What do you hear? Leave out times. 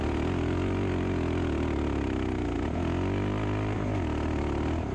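Off-road buggy's engine, recorded on board, running hard and revving up and down as it is driven over dirt tracks. The pitch rises and falls repeatedly, with brief drops several times as the throttle is lifted.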